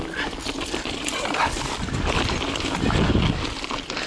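Mountain bike tyres rolling over loose rocks on singletrack: a continuous crunching rattle of stones clicking and knocking under the wheels, with low rumbles of wind on the microphone, heaviest about three seconds in.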